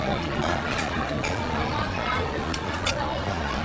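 Busy restaurant din: indistinct chatter of diners over a steady background noise, with a few sharp clinks of tableware.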